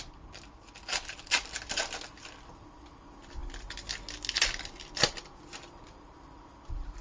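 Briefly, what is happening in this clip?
Foil wrappers of 2021 Upper Deck Goodwin Champions trading-card packs being torn open and crinkled by hand, in short, scattered rips and rustles.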